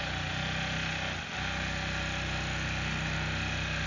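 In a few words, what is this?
electric knife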